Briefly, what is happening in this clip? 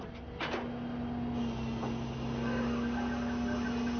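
Peterbilt rollback tow truck's hydraulic winch running, pulling a box truck up the bed: a steady whine.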